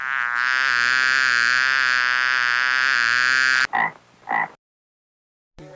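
A frog croaking loudly: one long, pulsing croak lasting about four seconds, then two short croaks about half a second apart.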